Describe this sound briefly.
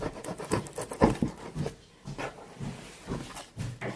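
A broken pair of scissors cutting through a cardboard shipping box: a run of irregular rasping snips and scrapes as the blades chew along the box's edge.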